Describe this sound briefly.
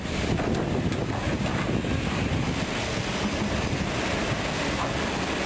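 Kobelco SK200 hydraulic excavators at work: diesel engines running under load and hydraulics moving the boom and bucket through soil, with occasional metal clanks.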